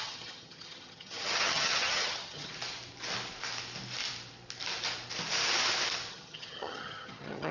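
Empty foil booster-pack wrappers being crumpled and stuffed away by hand: several loud swells of crinkling with sharp crackles.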